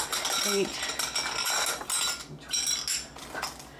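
Small glass jars of juice clinking and knocking against each other as they are picked up and set down, a run of sharp, irregular clinks with short bright rings.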